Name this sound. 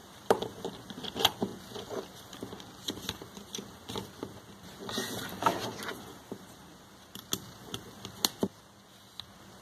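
plastic parts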